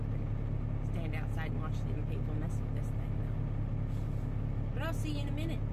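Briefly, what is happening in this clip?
Steady low drone of a Peterbilt 579's diesel engine heard inside the cab.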